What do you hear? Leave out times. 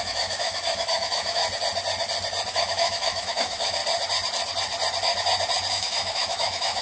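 Jensen 20G model steam engine running fast on steam: a steady whirring with rapid exhaust beats too quick to count, and a few steady tones over it.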